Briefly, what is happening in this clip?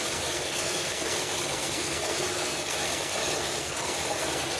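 High-speed braiding machine running, its spindle carriers clattering and rattling steadily as they travel around the track.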